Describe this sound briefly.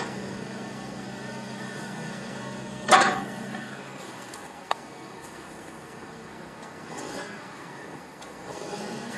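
Hydraulics of a Geesink rear-loader refuse body working through two cycles.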